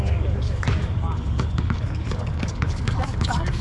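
A basketball bouncing on an outdoor court, with irregular sharp knocks of dribbling and play, the strongest about a second in, near two seconds and near three seconds. Players' voices call out in the background.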